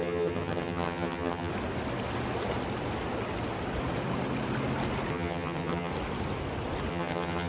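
Shallow river water rushing steadily over a rocky riffle.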